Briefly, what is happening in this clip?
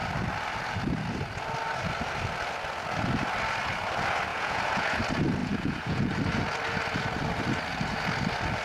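Wind gusting across the microphone in uneven low rumbles, over the steady drone of a distant engine.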